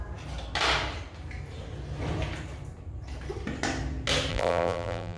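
Hard plastic parts of an Electrolux Ergoclean bagless vacuum cleaner, its dust container and body, clicking and knocking as they are handled: about five sharp clicks, the loudest about half a second in and three close together near the end.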